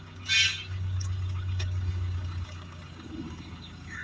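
Low steady hum of an idling vehicle engine, a little louder for a couple of seconds after the start, with a short high chirp about half a second in.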